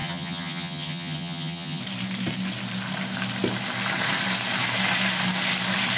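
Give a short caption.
Whole fish sizzling as they shallow-fry in hot oil in a pan, with a few clicks and scrapes of a metal slotted spatula.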